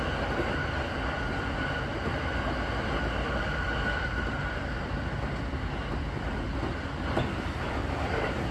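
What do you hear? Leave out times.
Running noise of a Tokyo Waterfront Area Rapid Transit 70-000 series electric train cruising at speed, heard from the driver's cab: a steady low rumble of wheels on rail.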